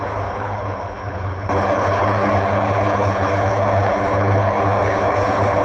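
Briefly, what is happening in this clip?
Lockheed C-130J Hercules taxiing on its four six-bladed turboprops.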